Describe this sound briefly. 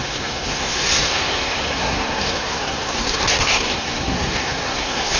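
Chakli dough frying in hot oil in a steel pot on medium heat: a steady sizzling hiss with a few louder crackling swells. The bubbling is moisture cooking out of the dough.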